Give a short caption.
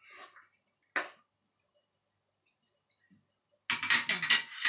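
Metal cooking utensils on cookware: one sharp knock of a spoon against the metal pan.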